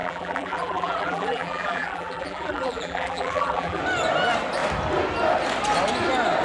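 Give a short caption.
Crowd noise in a high school gym during a basketball game: many spectators talking and calling out, with a basketball being dribbled on the court.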